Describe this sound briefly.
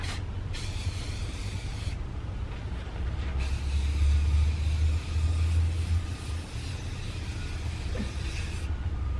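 Aerosol spray-paint can hissing in bursts.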